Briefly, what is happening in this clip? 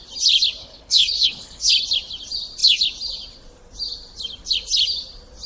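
Small birds chirping.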